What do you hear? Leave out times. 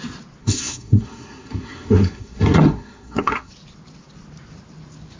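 Scissors snipping through paracord, with several short knocks as the scissors and a lighter are handled on the table.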